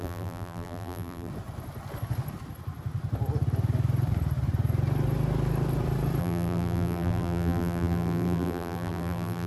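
Motorcycle engine running at road speed while riding, with rough rushing noise over its steady low hum; it grows louder about three and a half seconds in.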